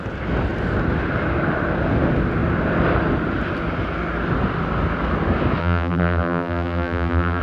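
Lava fountain of a fissure eruption, a steady rushing roar as molten lava jets and spatters from the vent of a spatter cone.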